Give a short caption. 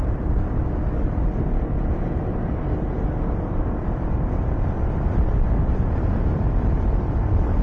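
Steady wind rush from a motorcycle riding at road speed. Under it runs the engine of a Honda CBR250RR, a parallel twin, cruising.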